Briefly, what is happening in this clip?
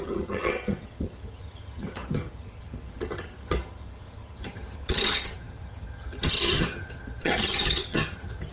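Hand tools working on a moped's handlebar mount.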